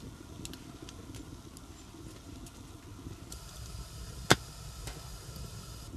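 Wood campfire crackling with scattered sharp pops over a low rumble, and one loud crack about two-thirds of the way through.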